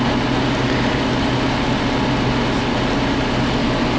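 Steady low electrical hum with an even hiss underneath, unchanging throughout: background noise from a running appliance.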